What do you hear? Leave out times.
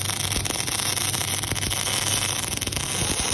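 Electric arc welding on steel.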